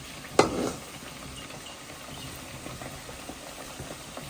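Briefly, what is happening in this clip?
Bhajia fritters deep-frying in a kadai of hot oil over a wood fire: a steady faint sizzle with small scattered crackles as a slotted ladle stirs them.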